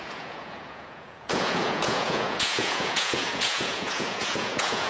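Small-arms gunfire: a string of about eight shots, roughly two a second, each with a trailing echo. They begin about one and a half seconds in, after the fading echo of earlier fire.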